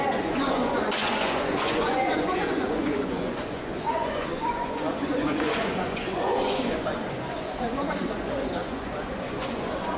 This recording is one of a series of recording mapping the changing soundscape of Saint-Denis (Recorded with the internal microphones of a Tascam DR-40).
27 May, ~11:00